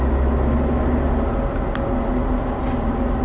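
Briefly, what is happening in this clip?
Car engine and road noise heard from inside the car: a steady low drone under tyre hiss as it drives on a wet road.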